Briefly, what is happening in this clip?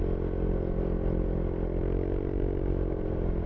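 Honda Click 125i scooter's single-cylinder four-stroke engine running steadily under load while climbing a hill.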